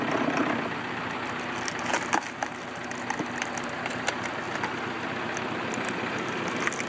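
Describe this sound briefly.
Tractor-driven screw cone log splitter: the engine runs steadily while the threaded cone spins and bores into a log round, the noise swelling in two longer stretches as the cone bites under load. A few sharp cracks stand out along the way.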